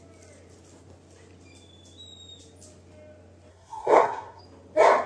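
A dog barks twice, about a second apart, near the end.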